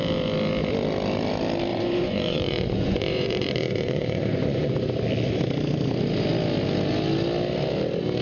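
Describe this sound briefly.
Onboard sound of a pit bike's YX140 single-cylinder four-stroke engine at race pace. It revs hard up through the gears and backs off into the corners, again and again.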